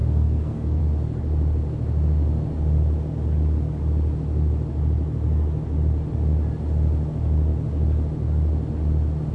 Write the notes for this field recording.
Grey seal cruise ... Inner Farne ... background noise ... open lavalier mics clipped to baseball cap ...